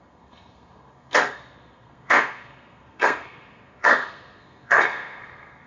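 Five sharp cracks, evenly spaced about once a second, each with a short echo that dies away.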